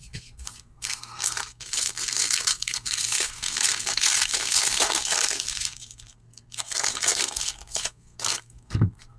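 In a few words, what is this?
card pack wrapper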